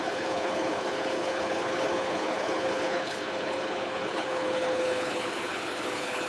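A Bobcat skid-steer loader's engine running steadily, a constant hum with a steady whine over it.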